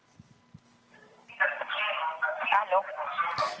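Thin, narrow-band voice coming in over a telephone line about one and a half seconds in, after a brief hush with a faint hum on the line. The caller's radio is feeding back into the call loud enough to make talking impossible.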